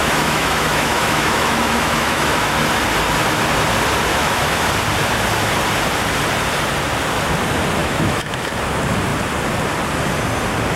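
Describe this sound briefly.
Steady rushing noise of a canal tour boat under way.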